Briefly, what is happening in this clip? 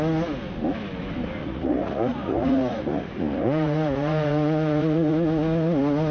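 2024 KTM 250 SX single-cylinder two-stroke dirt bike engine ridden hard: three long stretches held at high revs, each cut off suddenly as the throttle shuts, with the revs rising and falling between them.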